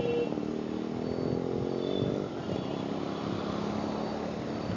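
Busy road traffic close by: motorcycle and other vehicle engines running and passing, one climbing in pitch during the first couple of seconds before settling to a steady drone.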